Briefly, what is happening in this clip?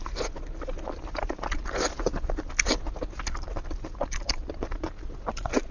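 Close-miked wet chewing and lip-smacking of someone eating a chewy, saucy dish, with many sticky mouth clicks.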